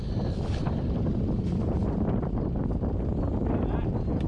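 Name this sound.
winch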